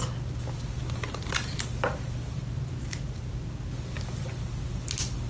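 Light handling of a cardboard iPhone box in the hands: a few faint, scattered clicks and taps, the sharpest near the end, over a steady low room hum.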